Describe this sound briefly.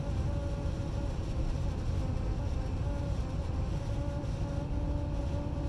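Inside the cab of a 2019 Honda Ridgeline at highway speed.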